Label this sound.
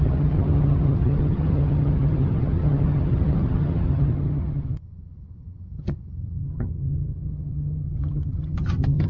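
car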